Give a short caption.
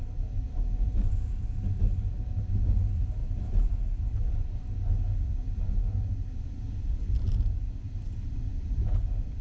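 Steady low rumble of a moving passenger train heard from inside the carriage, with a few faint clicks and rattles scattered through it.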